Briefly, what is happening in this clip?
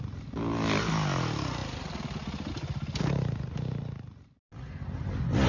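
Motocross dirt bike engines revving up and dropping off again and again.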